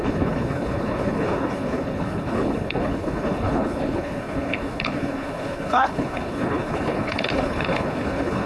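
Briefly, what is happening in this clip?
Steady rush of wind on the microphone and tyre noise from a bicycle riding along a paved road.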